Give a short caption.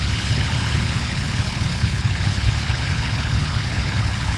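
Vintage tractor engine running steadily under load while pulling a mounted plough through the soil, with a fast low chug.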